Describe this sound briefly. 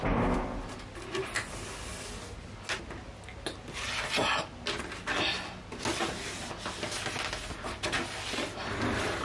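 A plastic smoothing card scraping and rubbing over contact paper on a desk top, with scattered clicks and light knocks as the paper and card are handled.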